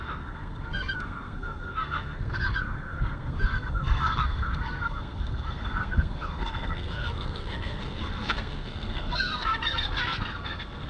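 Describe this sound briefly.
Snow geese calling.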